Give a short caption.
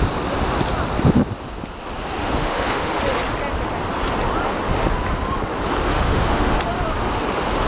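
Small Black Sea waves breaking and washing up on a sandy shore in a steady hiss, with wind buffeting the microphone in a low rumble.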